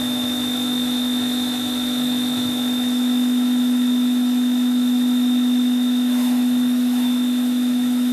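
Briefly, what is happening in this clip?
LMW JV Kraft five-axis vertical machining centre running, a steady low hum with a high whine above it.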